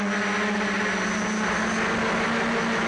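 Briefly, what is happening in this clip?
Quadcopter motors and propellers buzzing loudly at close range, a steady droning whine heard from the craft itself.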